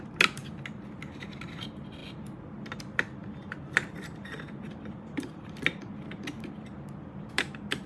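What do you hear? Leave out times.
Light clicks and taps of small screws being undone and a metal M.2 heatsink cover being handled on a motherboard.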